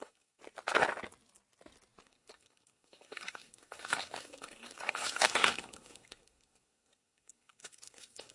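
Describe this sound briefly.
Trading-card pack wrappers crinkling and tearing in a few short, faint bursts.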